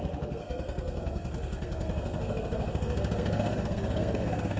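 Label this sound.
motor scooter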